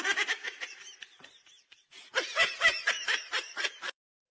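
A person laughing in two bursts, the second a quick, even run of short 'ha' pulses that stops about a second before the end.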